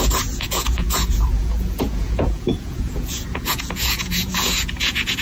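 Watercolor pencil scratching across paper in a run of short, quick strokes, faint.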